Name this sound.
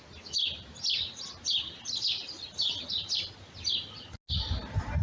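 bird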